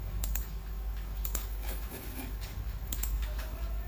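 Several sharp computer mouse clicks, some in quick pairs, over a low steady hum.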